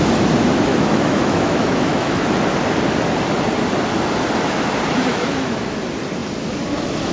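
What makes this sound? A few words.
ocean waves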